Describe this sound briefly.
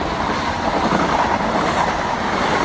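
Class 43 HST passing at speed.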